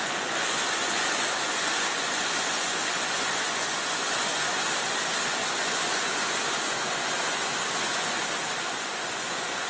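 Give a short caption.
Heavy rain pouring down steadily, a constant loud hiss of rain on paving and roofs.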